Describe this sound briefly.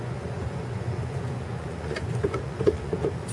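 Steady low outdoor rumble.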